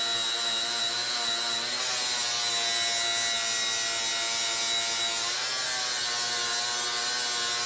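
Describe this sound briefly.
Metabo cordless angle grinder running a flap disc against the steel edge of an anvil, a steady high whine with grinding rub.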